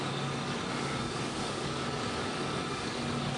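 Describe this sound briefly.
Large Mattison industrial surface grinder running under power.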